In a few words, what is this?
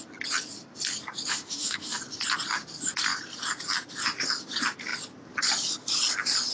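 spray can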